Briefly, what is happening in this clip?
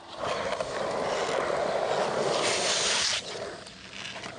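Skateboard on concrete.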